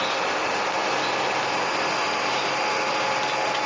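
Steady low background hiss with a faint constant hum, broken by a couple of faint light clicks near the end.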